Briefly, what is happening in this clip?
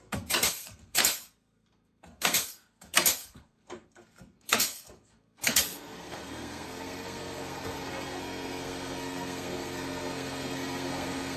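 Several sharp knocks.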